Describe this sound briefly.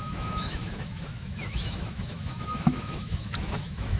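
Bush ambience: scattered bird chirps and short whistles.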